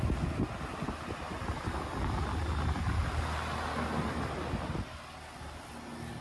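Outdoor central air-conditioner condenser unit running in cooling mode: a steady rush of air from the top-mounted fan over a low compressor hum. The sound drops off noticeably about five seconds in.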